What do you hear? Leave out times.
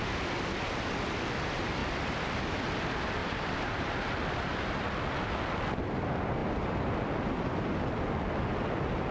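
Air rushing over a GoPro mounted on an S800 Sky Shadow FPV flying wing in fast flight, mixed with its brushless motor and propeller: a loud, steady roar.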